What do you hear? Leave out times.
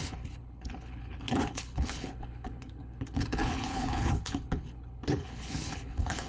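A blade slitting open a sealed cardboard box, with cardboard scraping and rustling and several sharp knocks as the box is handled.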